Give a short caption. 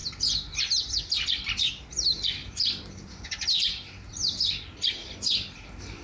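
Small birds chirping: many short, high, falling chirps in quick succession.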